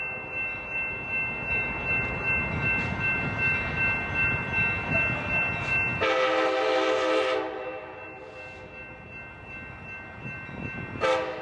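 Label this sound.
train horn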